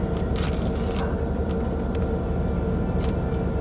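Steady low hum of a car's engine idling, heard from inside the closed cabin, with a few faint clicks from a paper packet being handled.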